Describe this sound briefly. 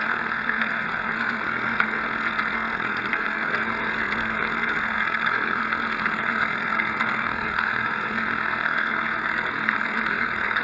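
Maytag Model 72 twin-cylinder two-stroke washing-machine engine running at a steady speed while powering a homemade motor bicycle along. The sound is loud and even throughout.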